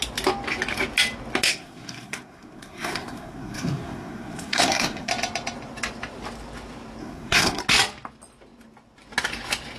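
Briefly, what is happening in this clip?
Scattered metallic clicks, clinks and knocks of hand tools working at the parts of a 1997 Samsung monitor being dismantled, prying at a component glued firmly in place.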